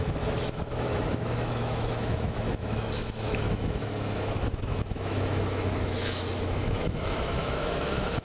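Suzuki V-Strom 650XT's V-twin engine running at steady revs while the motorcycle is ridden along, with wind rushing over the microphone.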